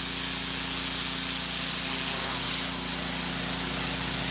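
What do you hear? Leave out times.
Pressure washer running steadily: a constant low drone of its motor and pump under the hiss of the turbo-nozzle jet spraying brick and concrete.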